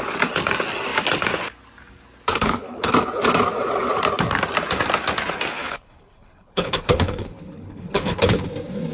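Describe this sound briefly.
Billiard balls rolling down a handmade wooden marble run, a continuous clattering rattle of the balls knocking on the track, its rails and each other.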